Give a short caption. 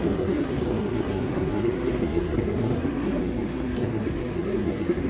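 Steady low rumble of a vehicle's engine and road noise, heard from inside the cab.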